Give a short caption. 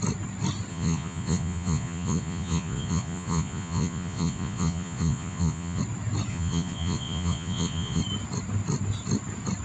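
Mother cat purring steadily as a rapid low pulsing while her newborn kittens nurse, with faint short high chirps now and then and a thin steady high-pitched whine underneath.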